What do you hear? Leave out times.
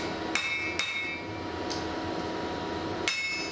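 Blacksmith's hammer striking hot steel on an anvil, forging a hatchet blank.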